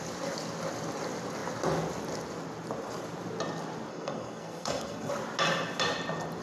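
Wooden spatula stirring and scraping thick tomato masala around an aluminium pot, over a low steady sizzle from the simmering masala as its oil begins to separate. Several sharper scrapes against the pot come in the second half.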